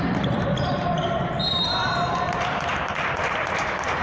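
Basketball bouncing on a hardwood court during play, with voices in a large hall. A quick run of sharp taps comes in the second half.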